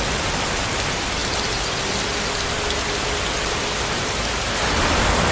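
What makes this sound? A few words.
rain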